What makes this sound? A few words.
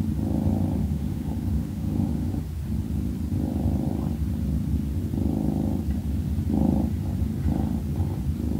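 cat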